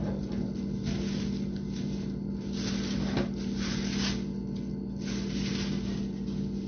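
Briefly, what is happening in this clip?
Rustling and crinkling of a flexible plastic mesh dehydrator tray sheet and fresh cilantro leaves being handled over a glass bowl, in a few short bursts. A steady low hum runs underneath.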